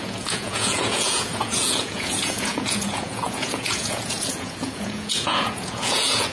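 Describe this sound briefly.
A person eating close to the microphone: irregular bites and chewing of spicy pork leg and intestine.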